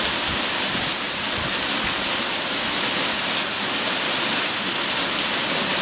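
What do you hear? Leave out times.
Heavy rain pouring down onto a flooded paved tennis court, lawn and trees: a steady, even hiss.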